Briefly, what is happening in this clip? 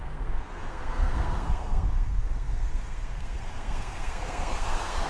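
Steady low wind rumble on the microphone of a moving bicycle, with traffic going by: about five vehicles pass, each swelling and fading away.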